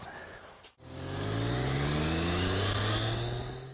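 Motorcycle engine accelerating under way, its pitch rising steadily for about three seconds. It starts suddenly about a second in.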